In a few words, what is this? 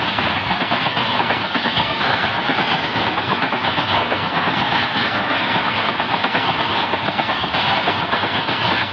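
train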